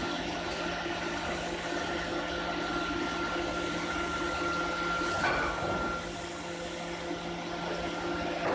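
Steady hum and high whine of a steel round bar induction heating line's automatic feeder and roller conveyor running. Two louder metallic knocks, about five and a half and eight and a half seconds in, as the feeder's lifting arms move steel bars onto the rollers.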